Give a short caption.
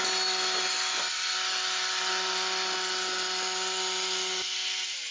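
Woodland Mills HM122 portable bandsaw mill running: the gas engine comes up to speed with the blade spinning free.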